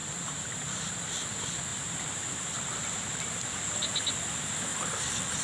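Outdoor paddy-field ambience: a steady high-pitched insect drone over a soft hiss, with three quick chirps in a row about four seconds in.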